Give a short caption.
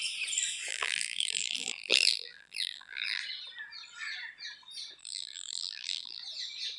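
Many birds chirping and calling in garden trees.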